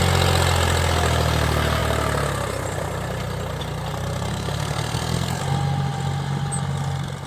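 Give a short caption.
John Deere 5045 D tractor's three-cylinder diesel engine running steadily while pulling a cultivator through wet ground.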